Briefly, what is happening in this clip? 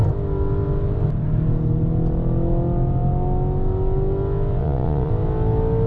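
Audi RS5's V8 engine accelerating, heard from inside the cabin.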